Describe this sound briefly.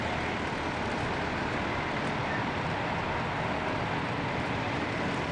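Fire trucks' diesel engines running at a fire scene, a loud, steady rumble that fills the whole stretch.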